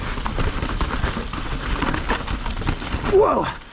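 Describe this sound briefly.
Mountain bike descending rocky singletrack: wind buffeting the camera mic and the tyres and bike rattling over rock.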